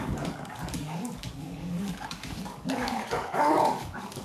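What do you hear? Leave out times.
Bluetick coonhound puppy and black-and-tan coonhound play-fighting: claws scrabbling and clicking on a hardwood floor.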